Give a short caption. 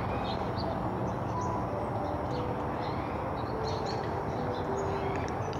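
Small birds chirping and twittering throughout, many short high calls and quick little glides, over steady outdoor background noise.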